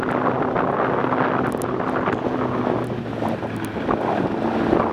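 Snowmobile engine running steadily at trail speed, with wind rushing over the microphone. The engine tone eases off briefly about three seconds in, then picks up again.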